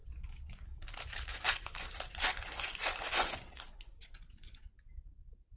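Crinkling and rustling as trading cards and their packaging are handled, densest for a few seconds after about a second in, then thinning to a few light clicks near the end.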